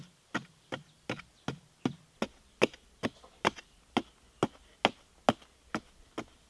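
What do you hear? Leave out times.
Hand hoe digging into hard-packed dirt.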